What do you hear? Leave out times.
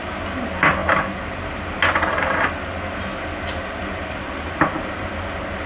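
Kitchen things knocking and clinking against one another.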